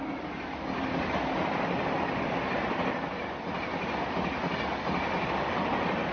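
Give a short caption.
WAP-5 electric locomotive sounding a long, steady horn as it approaches at speed.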